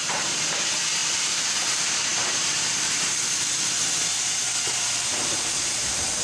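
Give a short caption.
Wood-Mizer WB2000 wide band sawmill running, its wide band blade sawing through a log with a steady high hiss.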